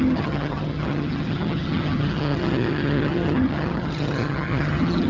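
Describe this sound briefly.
Motocross bike engine at race speed, the note rising and falling over and over as the rider works the throttle around the track.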